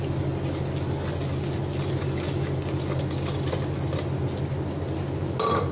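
Wire whisk stirring thick batter in a glass bowl, a soft patter of strokes, then a single sharp clink of metal on glass about five and a half seconds in as the whisk is left in the bowl.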